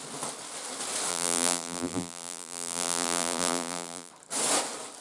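Clear plastic packaging bag rustling and crinkling in irregular bursts as it is handled while items are unpacked from a cardboard parcel box, with a louder burst of crinkling near the end.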